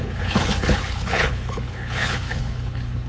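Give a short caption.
Bread dough being kneaded by a gloved hand in a plastic bowl: irregular soft knocks and squishing as the dough is pressed and folded, over a steady low hum.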